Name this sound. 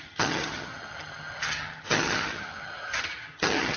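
gas nailer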